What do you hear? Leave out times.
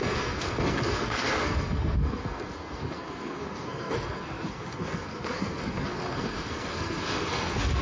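Chairlift ride heard from the chair: a steady low rumble with several sharp knocks and clunks at irregular intervals, and faint voices in the background.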